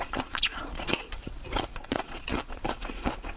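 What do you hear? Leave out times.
Close-miked chewing of raw black tiger shrimp in chili oil: a dense run of quick, wet mouth clicks and smacks.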